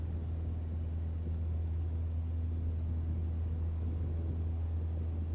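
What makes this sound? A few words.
airplane engine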